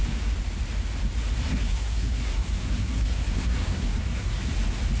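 Heavy rain and high wind beating on a semi-truck's cab, heard from inside: a steady hiss of rain over a loud, gusting low rumble of wind and road noise.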